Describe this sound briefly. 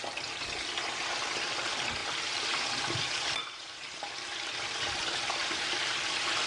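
Chicken pieces, already cooked in spiced stock, sizzling and bubbling as they fry in hot oil in a frying pan.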